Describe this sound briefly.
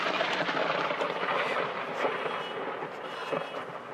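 Thunderclap from a very close lightning strike.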